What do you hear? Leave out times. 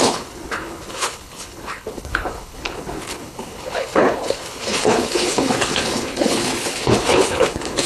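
Irregular clinks, clatters and knocks of hand tools and parts being handled while a fire-damaged Gotway ACM electric unicycle is torn down.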